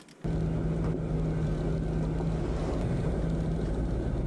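Off-road 4x4's engine running under way on a dirt track, a steady drone with road noise, starting abruptly about half a second in.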